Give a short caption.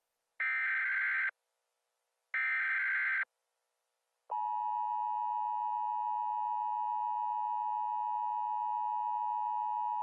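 Emergency alert broadcast signal.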